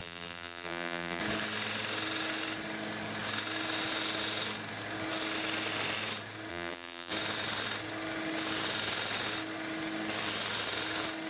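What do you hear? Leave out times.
1x30 belt sander running with a 120-grit belt while a steel awl shaft is pressed against it in repeated short passes.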